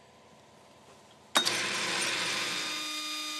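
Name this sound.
die grinder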